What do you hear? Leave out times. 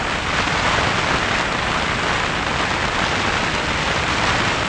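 Steady rush of wind over the onboard camera of a Raptor FPV model plane in flight.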